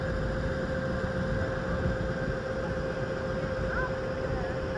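A tour ship's engine running under way with a steady drone and one constant hum-like tone over it, with water and air noise.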